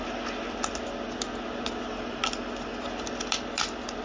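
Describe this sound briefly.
Small plastic and card toy pieces clicking and tapping as they are handled and set down on a table.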